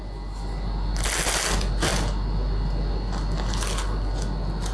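Rustling as clothing is handled: a burst of rustling about a second in, a click about two seconds in and fainter rustles later, over a steady low hum.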